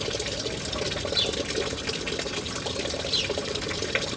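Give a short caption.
Steady rushing water, the sound of a waterfall.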